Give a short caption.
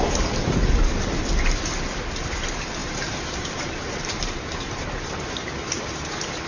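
Steady rain with thunder rolling through it.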